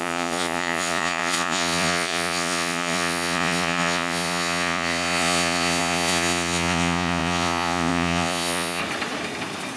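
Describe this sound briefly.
Isuzu FXZ 360 dump truck towing a loaded trailer pulls away on a gravel road, its diesel engine running steadily under load with tyres crackling over the gravel.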